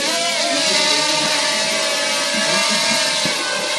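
Hubsan X4 micro quadcopter's small brushed motors and propellers buzzing in a high-pitched whine as it hovers. The pitch wavers briefly about half a second in, then holds steady.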